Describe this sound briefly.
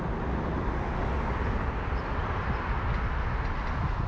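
Street traffic passing a moving bicycle, with a steady low rumble of wind on the microphone. A car engine wavers in pitch early on as traffic pulls away, and the road and wind hiss builds as the bike gathers speed.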